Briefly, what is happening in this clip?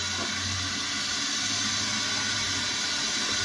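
Hot frying oil sizzling and bubbling in a large aluminium wok as it is heated briefly before the leftover fried chicken goes back in: a steady, even hiss. A low hum comes and goes underneath.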